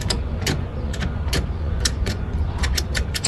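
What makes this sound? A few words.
hand tools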